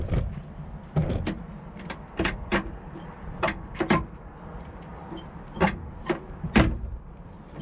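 Front glass door of a Bobcat T66 skid steer cab being swung open and shut by its handle, the latch and frame giving repeated sharp clicks and knocks as the newly refitted door is checked for closing and latching properly.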